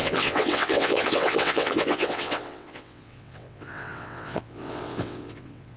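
A plastic squeeze bottle of acrylic paint being handled, giving a rapid run of clicking, sloshing rattles that die out about two seconds in. Then it is quiet apart from a faint hum and two light taps.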